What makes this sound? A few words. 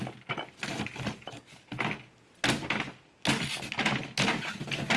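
wooden box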